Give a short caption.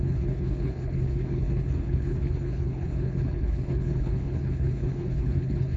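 Shelby Mustang GT350's 5.2-litre flat-plane-crank V8 exhaust.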